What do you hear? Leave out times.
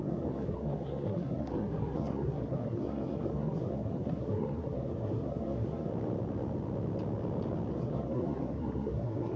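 Steady low rumble of a boat's engine running, with an even noise of wind and water over it.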